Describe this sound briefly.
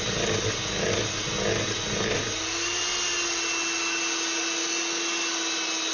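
Electric hand mixer running steadily, its beaters whisking cake batter in a plastic bowl.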